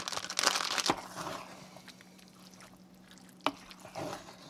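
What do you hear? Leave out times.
Wooden spoon stirring chopped ham into a thick cheese sauce of broccoli and cauliflower in a frying pan: wet squelching and scraping.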